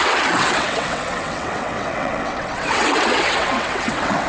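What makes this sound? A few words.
waves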